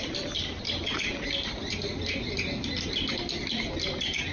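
Birds chirping: many short, high chirps in quick succession, overlapping one another.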